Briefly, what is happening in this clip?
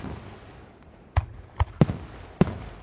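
Aerial fireworks shells bursting.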